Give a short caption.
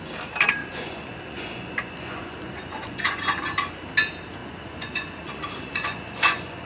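Irregular metal clinks and knocks of hand tools striking the steel parts of a Volvo truck engine block during cylinder liner removal, some eight or nine strikes at uneven spacing, a few leaving a short ring.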